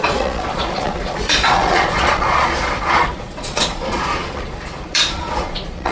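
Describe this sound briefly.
Metal utensil scraping and clinking against a cooking pot as mutton gravy is stirred while it reduces.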